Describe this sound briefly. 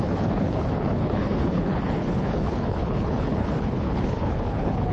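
Heavy wind buffeting on the microphone of a GoPro riding on a moving police motorcycle, with the vehicle and road noise underneath.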